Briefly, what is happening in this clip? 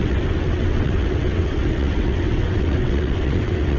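Steady roar of a military transport aircraft's engines and rushing air, heard from inside the cabin with the rear ramp open during a paratrooper jump.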